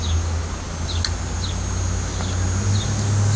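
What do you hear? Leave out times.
Utility knife blade cutting into a wooden walking stick: scattered sharp clicks at irregular intervals, about a dozen in all, as the blade bites and slivers of wood snap off, over a low steady hum.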